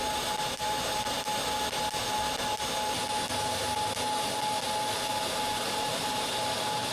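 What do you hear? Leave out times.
TIG welding arc on a stainless steel tube, a steady hiss with a steady high whine.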